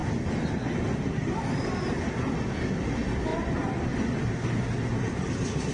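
Passenger coaches of an Indian express train running past a station platform: a steady, loud rumble of the wheels on the rails.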